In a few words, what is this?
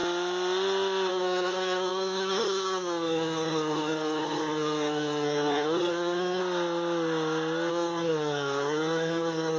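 chainsaw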